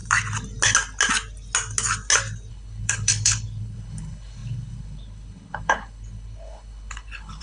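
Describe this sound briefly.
A white bowl clinking and knocking against the rim of a glass mixing bowl as boiled sweet corn kernels are tipped and tapped out into it.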